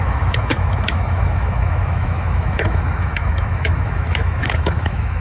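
Steady low rumble of wind on a phone microphone, with a scattering of short, sharp clicks and taps from hands working an RC transmitter that the phone is held against.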